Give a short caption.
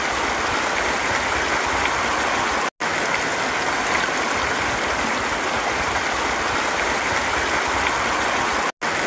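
Shallow creek rushing over and around rocks, a steady wash of water noise from the churning white water of small hydraulic jumps.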